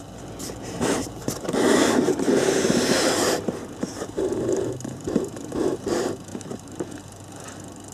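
Cardboard packaging being handled, with scraping and rustling. The loudest stretch lasts about two seconds, starting about one and a half seconds in, and is followed by a few shorter scrapes and knocks.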